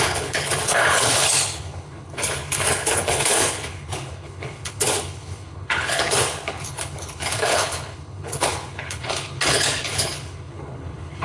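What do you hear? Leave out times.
Kitchen clatter.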